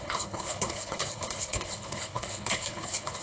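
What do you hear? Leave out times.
Wire balloon whisk stirring thick, just-boiling milk pudding in a stainless steel pot, the wires rapidly clicking and scraping against the metal. The whisking comes in quick runs broken by a few short pauses.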